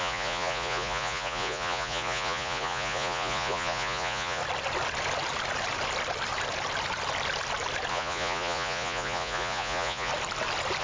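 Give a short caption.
Steady, unbroken rushing noise like a running stream, even in level, with its weight in the upper range and little low end: the masking sound of a subliminal audio track.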